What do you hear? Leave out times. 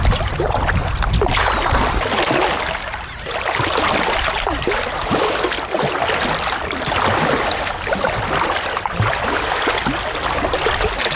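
Water splashing and lapping around a kayak as it is paddled over small ripples, with wind rumbling on the microphone.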